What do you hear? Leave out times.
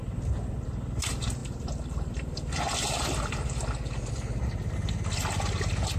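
A hooked fish thrashing and splashing at the surface of a narrow canal.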